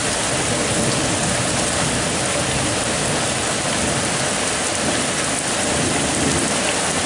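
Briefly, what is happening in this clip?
Thunderstorm: steady rain falling.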